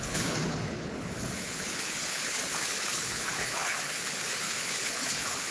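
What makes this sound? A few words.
anti-aircraft gun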